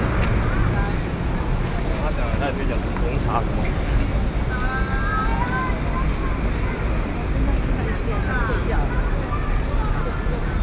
Gongming St., Tamsui Dist. - walking in the Street
Rain inundated the streets, Walking in the night market, Binaural recordings, Sony PCM D50 + Soundman OKM II